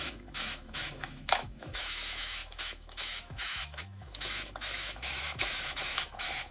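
Hand spray bottle squirting water onto hair in repeated short hissing sprays, a few a second, to wet the hair before combing.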